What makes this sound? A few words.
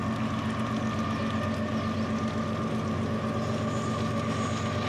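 diesel locomotive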